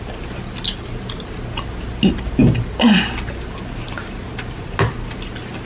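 Close-miked eating sounds of a person chewing fried chicken: small wet clicks and smacks, a few louder mouth noises around the middle, and one sharp click about four and a half seconds in.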